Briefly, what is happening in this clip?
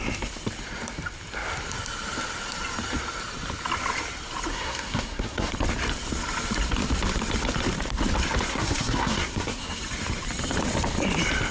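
Knolly mountain bike riding fast down dirt singletrack: tyre rumble over dirt and roots, with frequent sharp knocks and rattles from the bike.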